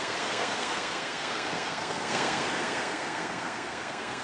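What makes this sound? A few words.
ocean waves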